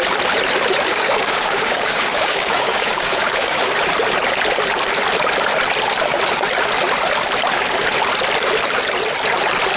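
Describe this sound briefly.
Steady recording of running water, like a babbling stream, with no pauses or changes: the cover sound of a subliminal audio track, with the hidden messages kept beneath it.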